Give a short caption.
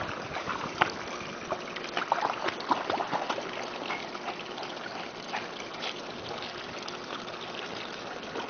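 Water splashing and sloshing as a small dog paddles through a swimming pool.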